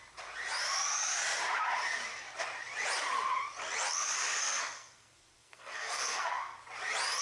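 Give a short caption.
1/10-scale electric RC buggy with an EZRun 10T 3650 brushless motor, driven hard in short bursts of throttle.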